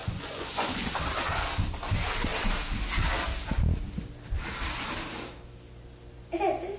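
Toy puppy's mechanism clicking and whirring as it is pulled along by its leash across a vinyl floor, stopping about five seconds in. A toddler's voice follows briefly near the end.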